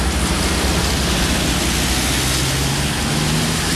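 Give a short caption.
Road traffic: a steady wash of car engine and tyre noise from passing vehicles, with a low hum throughout.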